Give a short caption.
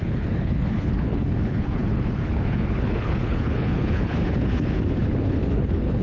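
Steady wind rushing over the microphone together with the BMW R1150R's boxer-twin engine running at road speed, its note rising and falling faintly a couple of times.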